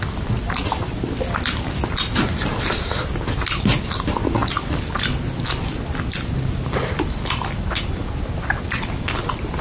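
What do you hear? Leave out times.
A person chewing and eating close to the microphone.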